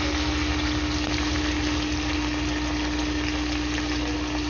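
Curry pig trotters sizzling steadily in a covered frying pan on the stove, with a steady low hum underneath and a single light click about a second in.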